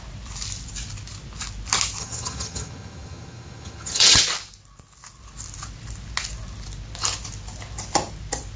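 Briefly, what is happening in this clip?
Thick purple slime pulled from its plastic tub and stretched by hand, making irregular sticky crackles, pops and snaps.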